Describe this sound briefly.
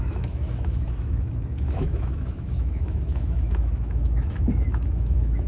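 Boat engine running at low, steady revs, a low hum with a few faint clicks over it.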